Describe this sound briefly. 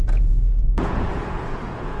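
Low rumble inside a car cabin, with a few light clicks.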